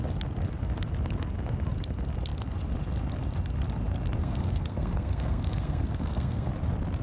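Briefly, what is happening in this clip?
Lump charcoal sliding from a paper bag into a smoker's lit firebox, with scattered light clicks and crackles from the lumps and burning coals. Underneath is a steady low rumble.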